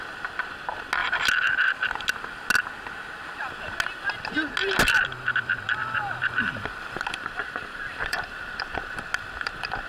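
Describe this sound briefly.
Whitewater of a river rapid rushing steadily, close up, with frequent sharp knocks and splashes as the raft sits pinned against a boulder.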